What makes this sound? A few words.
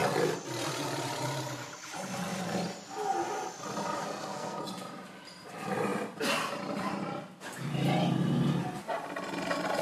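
lion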